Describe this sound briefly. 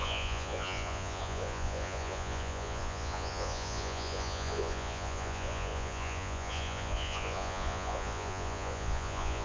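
Outdoor river ambience.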